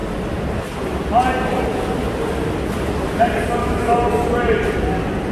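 Raised voices calling out twice, one short call about a second in and longer drawn-out calls near the middle to end, over a steady noise of the pool hall.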